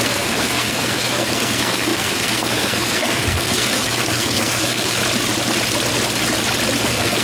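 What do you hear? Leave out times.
Water from a small garden-pond waterfall splashing and trickling steadily over stacked stones into the pond.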